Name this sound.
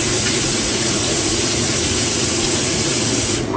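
water tap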